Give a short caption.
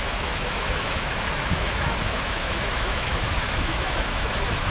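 Steady rushing noise with no distinct sounds standing out.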